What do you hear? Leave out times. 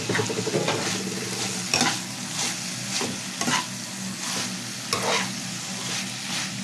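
Shredded cabbage and carrots sizzling in a frying pan while a slotted spatula stirs and tosses them, its strokes scraping and knocking against the pan at irregular moments over a steady frying hiss.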